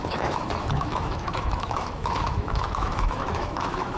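Horse hooves clip-clopping on an asphalt street, the hoofbeats of several horses pulling carriages overlapping in an irregular patter.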